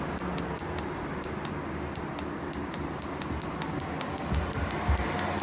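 Cats' claws ticking and catching on a woven loop carpet as they move about: light, irregular clicks, about three or four a second, with a soft low bump about four and a half seconds in.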